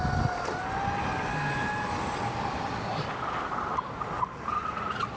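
Solar Eclipse 2.0 electric dirt bike riding along a street: a thin motor whine that rises slightly in pitch and fades after about two and a half seconds, over road and traffic noise. There is a heavy wind rumble on the microphone in the first half second, and a higher broken whine comes and goes near the end.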